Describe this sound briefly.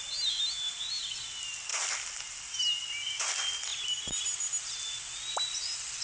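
Outdoor nature ambience.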